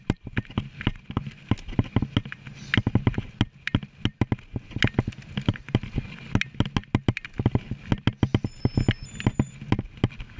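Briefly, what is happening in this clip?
Mountain bike ridden over rough trail, rattling and clattering with many sharp, irregular knocks over the steady rush of tyres and wind.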